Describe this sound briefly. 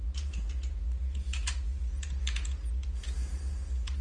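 Computer keyboard typing: scattered, irregular keystrokes, with two short hisses in between, over a steady low electrical hum.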